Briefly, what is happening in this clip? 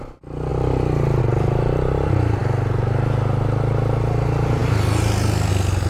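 Motorcycle engine running while the bike is ridden.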